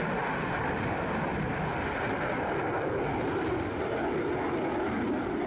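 F/A-18 fighter jet's twin jet engines, a loud, steady jet noise.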